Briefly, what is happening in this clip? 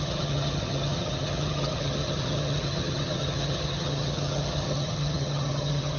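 Combine harvester running steadily while cutting and threshing wheat: a continuous heavy diesel engine note with a steady high whine above it.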